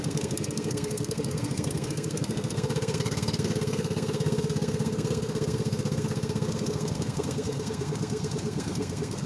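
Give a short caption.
Engine of a motorized outrigger boat running steadily under way, with wind and water noise over it.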